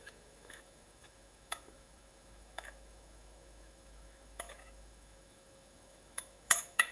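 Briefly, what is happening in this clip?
A metal spoon scooping flour in a stainless steel bowl: a few scattered light taps of the spoon on the bowl.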